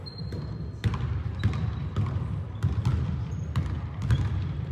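Basketball being dribbled on a hardwood gym floor: a series of sharp, irregular bounces, about seven in five seconds.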